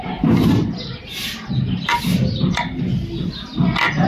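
Hand work on a six-cylinder inline diesel fuel injection pump: a dull knock about half a second in, then a few sharp clicks of small parts being handled and fitted.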